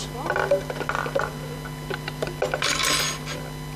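Spoons clinking and tapping against cups as salt and baking soda are stirred into water, a series of short sharp clinks, with a brief rushing noise about three seconds in.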